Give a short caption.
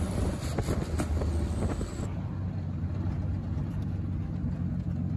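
Turbocharged 4.0-litre inline-six of a Jeep Wrangler running under way, heard from inside the cabin.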